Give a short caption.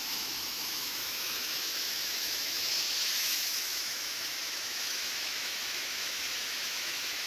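Small woodland waterfall pouring over a rock ledge into a shallow pool: a steady rush of falling water that swells slightly now and then.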